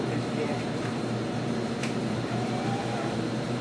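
Varian linear accelerator gantry rotating under pendant control, a steady mechanical whir with a low hum.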